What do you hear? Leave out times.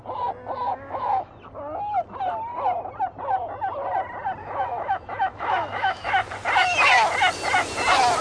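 Honking calls of a flock of birds, like geese.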